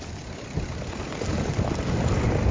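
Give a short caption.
A mountain bike riding down a rocky trail.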